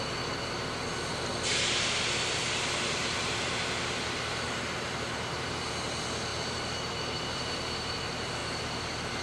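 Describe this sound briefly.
Diesel locomotive engine running steadily.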